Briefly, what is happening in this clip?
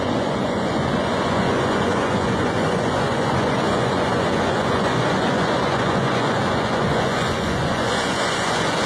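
Ocean surf breaking on a rocky granite shore and surging into a narrow rock chasm.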